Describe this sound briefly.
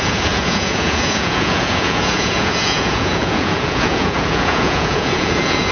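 Freight train of autorack cars rolling past close by, with steady wheel-on-rail noise.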